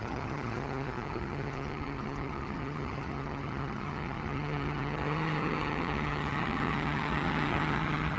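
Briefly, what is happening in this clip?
Farm tractor diesel engines running under load as they pull trailers through deep slush, a continuous steady drone with the engine note shifting now and then.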